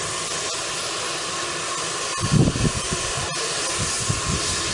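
Narrow-gauge steam tank locomotive passing close at low speed, with a loud steady hiss of steam from its open cylinder drain cocks. Two low exhaust chuffs come about halfway through and near the end, and there are a few sharp clicks from the wheels.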